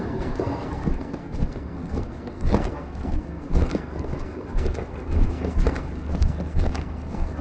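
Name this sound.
footsteps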